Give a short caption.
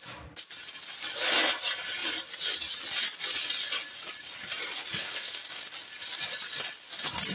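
Self-shielded flux-cored arc welding with Lincoln NR-305 5/64" wire fed through a long gooseneck gun.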